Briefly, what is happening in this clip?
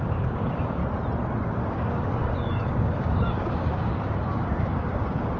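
A flock of waterbirds on open lake water calling, many short calls scattered throughout, over a steady rush of wind and lapping water.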